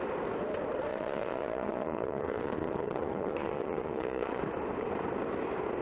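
Ice hockey rink sound picked up by a camera behind the goal: a loud, steady, crackling rush of noise, with a few sharp clicks from sticks, skates or the puck on the ice.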